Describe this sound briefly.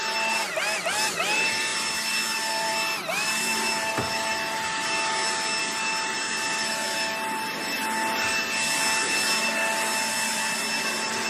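SnapFresh cordless battery-powered leaf blower running at a steady high whine as it blows clippings off a concrete sidewalk. Its motor pitch dips briefly and recovers a few times.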